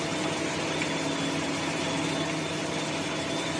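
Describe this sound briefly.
Heavy diesel machinery of a floating coal-loading crane and its Hitachi EX1200 excavators running at work.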